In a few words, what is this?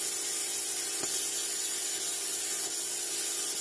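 sandblaster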